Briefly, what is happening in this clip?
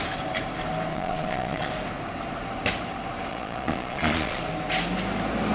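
Heil automated side-loader garbage truck idling.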